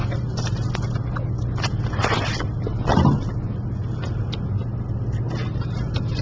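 Light knocks and scrapes of plastic syringes and IV tubing being handled on a tabletop, a few of them around the middle, over a steady low hum.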